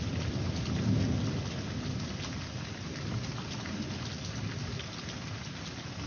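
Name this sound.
thunderstorm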